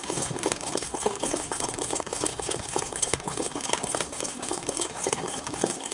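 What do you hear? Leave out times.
Straight-stitch domestic sewing machine ('kara makine') running fast for free-motion embroidery, the needle stitching in a rapid, even run of strokes.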